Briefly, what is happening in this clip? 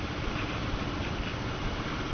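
Quad bike (ATV) engine idling steadily with a low, even hum.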